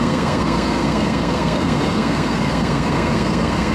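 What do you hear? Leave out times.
Steady hum and noise inside a stopped New Orleans streetcar in heavy rain: the car's running equipment and the rain together.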